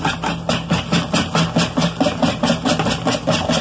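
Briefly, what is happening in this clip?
Thin cake batter being beaten by hand in a plastic bowl.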